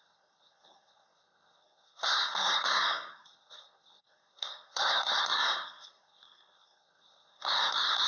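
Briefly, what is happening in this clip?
Hammer blows on a wood chisel, chopping a hole into a wooden board.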